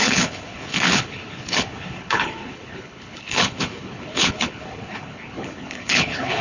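Fresh spinach being sliced on a boti blade and handled into a stainless steel bowl: about eight short, crisp cuts and rustles at an uneven pace.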